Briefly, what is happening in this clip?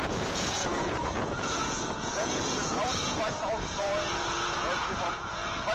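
A drift car's engine held at high revs as the car slides sideways through a corner, loud and continuous.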